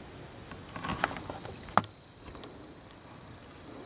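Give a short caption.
Insects buzzing steadily in a high drone, with scattered small clicks.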